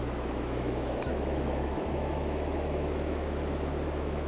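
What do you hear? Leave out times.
Steady rush of fast-flowing river water over a rocky bed. A low, steady hum runs underneath and shifts in pitch a few times.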